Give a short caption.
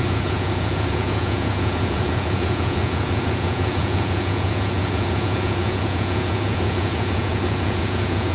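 Diesel-electric locomotive number 4512 idling steadily while the passenger train stands at the platform, a constant low engine hum with no change in speed.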